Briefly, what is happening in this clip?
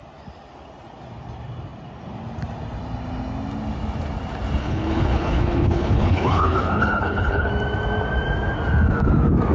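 Phoenix Fire Department rescue ambulance pulling off on a code 3 call: its engine revs up and pulls away.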